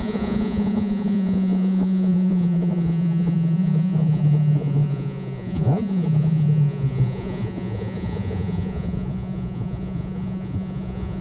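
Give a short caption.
Suzuki GSX-R600 sport bike's inline-four engine heard from the rider's seat, winding down as the bike slows, with wind noise.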